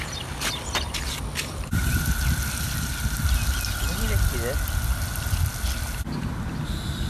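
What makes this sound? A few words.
hose nozzle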